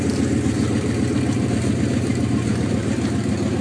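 A truck's engine idling steadily, heard from inside the cab: a low, even rumble with a fast regular pulse.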